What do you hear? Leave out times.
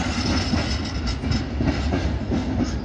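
Freight train of empty container flat wagons rolling past.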